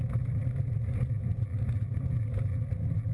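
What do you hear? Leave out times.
Steady drone of a moving vehicle.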